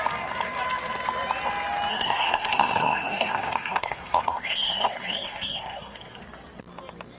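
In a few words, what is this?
crowd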